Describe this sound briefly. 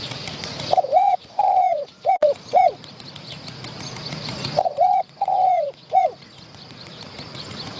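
Spotted dove cooing.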